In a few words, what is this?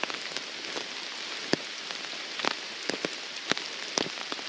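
rain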